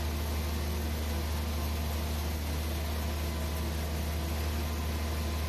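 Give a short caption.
Large vertical band sawmill running with a loud, steady low drone as its blade cuts a slab from a log.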